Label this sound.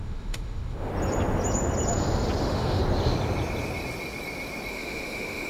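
insects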